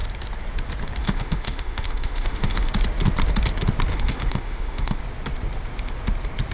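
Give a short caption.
Fingers typing quickly on a laptop keyboard, a dense, irregular run of key clicks over a steady low hum.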